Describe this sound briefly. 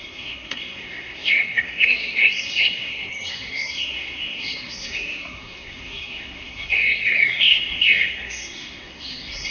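Birds chirping in bursts of quick, high calls over a faint steady hum.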